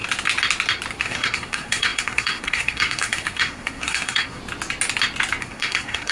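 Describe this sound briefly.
Continuous fast typing on a walnut-cased Tofu60 mechanical keyboard, o-ring mounted, with a polycarbonate plate, Auralite switches lubed with 205g0 and fitted with Deskeys films, and EPBT ModernJa PBT keycaps. A steady stream of key clacks, broken by a few brief pauses.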